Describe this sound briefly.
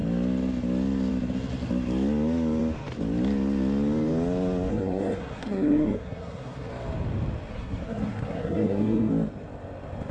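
2022 Beta RR 300's single-cylinder two-stroke engine being ridden hard off-road.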